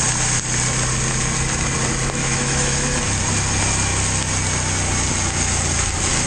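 Yamaha MT-15's single-cylinder engine running while the motorcycle is ridden, over a steady rush of wind and road noise. The engine note drops about three seconds in.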